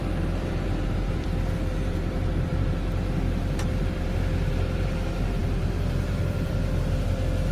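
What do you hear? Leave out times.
Engine of the heavy machine lifting concrete drain pipes on a chain, running steadily, with a few sharp clanks.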